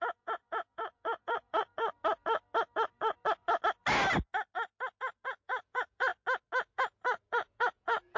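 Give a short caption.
A man imitating a rooster with his voice.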